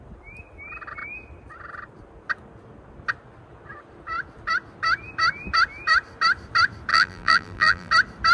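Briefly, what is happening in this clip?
Turkey yelping.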